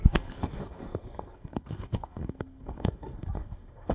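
A Miata's tan convertible top boot being pulled out from behind the seats and handled, giving rustling and a string of irregular small knocks and clicks.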